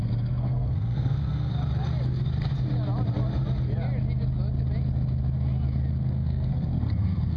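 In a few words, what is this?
buggy engine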